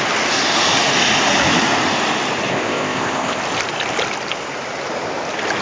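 Shallow sea water washing over a sandy shore: a steady rushing of small waves, a little louder for a few seconds near the start.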